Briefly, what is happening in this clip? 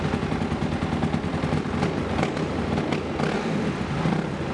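Honda CRF250R four-stroke single-cylinder dirt bike being started: a few short sputters and pops.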